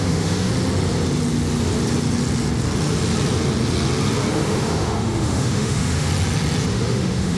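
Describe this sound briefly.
Several demolition derby cars' engines running and revving at once, a loud continuous drone whose pitch keeps rising and falling.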